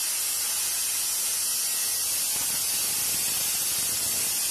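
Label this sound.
circular saw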